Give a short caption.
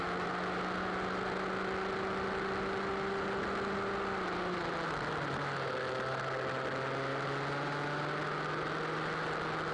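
Vintage West Bend two-stroke kart engine running hard at racing speed, loud and close.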